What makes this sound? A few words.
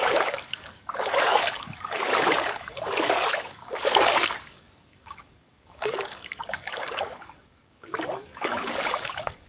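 wading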